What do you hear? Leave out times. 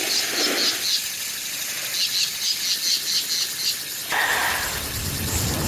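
Outdoor park ambience: a steady hiss with small birds chirping in short, quick trills several times.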